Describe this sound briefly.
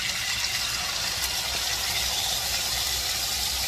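Corn cut off the cob dropped into hot bacon drippings in a skillet, frying with a steady sizzle that comes on all at once.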